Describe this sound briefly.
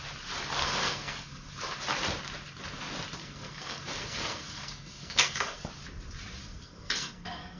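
Knocks and clatter of things being handled, a few sharp ones standing out.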